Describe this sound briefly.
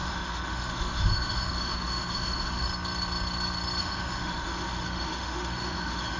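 2012 Goodman heat pump outdoor unit running in defrost mode.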